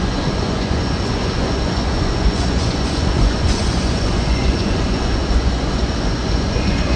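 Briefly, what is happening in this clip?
New York City subway train heard from inside the front car, a steady rumble of steel wheels on rail as it runs along a station platform.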